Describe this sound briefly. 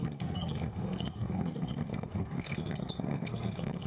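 Side-by-side UTV driving along a rough dirt trail: its engine runs steadily under load, with short rattles and knocks from the machine jolting over bumps.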